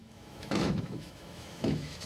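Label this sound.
cordless drill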